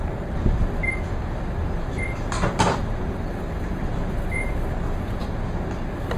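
Two quick knocks, close together about two and a half seconds in, over a steady low room rumble.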